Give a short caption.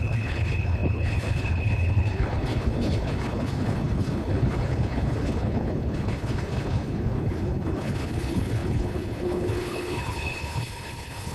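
CSX freight train's locomotive horn sounding the grade-crossing signal: two long blasts, a short one and a long one.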